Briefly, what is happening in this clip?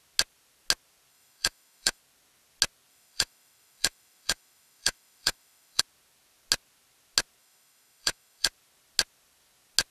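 Kodi menu navigation clicks.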